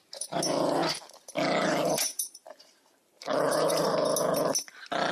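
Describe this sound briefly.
Small dogs growling in play.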